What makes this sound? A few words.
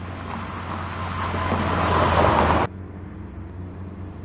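truck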